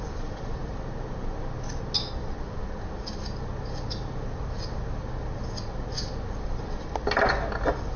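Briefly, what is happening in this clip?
Carving knife taking small slicing cuts in a jelutong figure: soft scrapes and little ticks of the blade in the wood, with a few louder sharp knocks.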